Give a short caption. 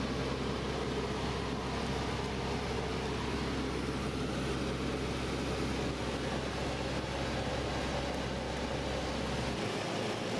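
Cessna 172's piston engine and propeller running steadily in flight, heard from inside the cabin.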